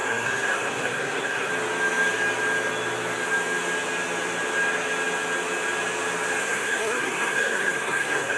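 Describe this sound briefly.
Handheld power sander with a foam-backed sanding disc running on a glassed surfboard, a steady whine whose pitch dips slightly as it is pressed into the work.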